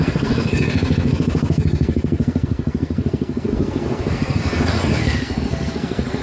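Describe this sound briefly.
Motorcycles passing close on the road.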